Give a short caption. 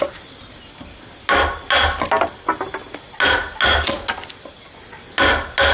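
Hammer driving a wood chisel into a log to cut a mortise: quick runs of three to five sharp strikes with short pauses between them. A steady high-pitched drone of insects goes on underneath.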